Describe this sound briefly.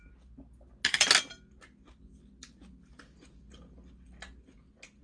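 A person eating close to the microphone: wet chewing and biting of tofu stew, with stainless-steel chopsticks clicking and clinking on a ceramic dish.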